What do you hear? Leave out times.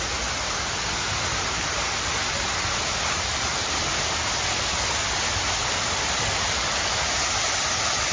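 Fountain water jets splashing into a basin.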